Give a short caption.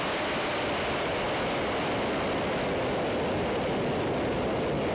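Loud, steady wind rush over a camera mounted on a Kawasaki ZX-10R sportbike at high speed. The bike's inline-four engine runs underneath the wind.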